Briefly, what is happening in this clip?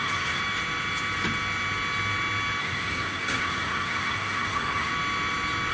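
Steady high-pitched electrical whine from the powered 3018 CNC router's stepper motors, holding while the machine stands still.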